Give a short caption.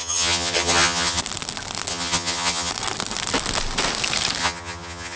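Campfire being lit.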